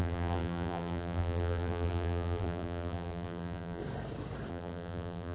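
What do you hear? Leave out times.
Honda automatic scooter's small single-cylinder four-stroke engine running at low speed while riding along a rough grass-and-dirt trail.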